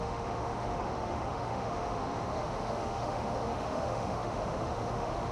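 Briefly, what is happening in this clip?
Combine harvester working a wheat field.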